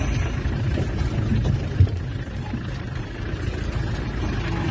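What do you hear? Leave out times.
Peugeot 404 pickup's XD3 diesel engine running steadily as the truck is driven in, heard from inside the cab.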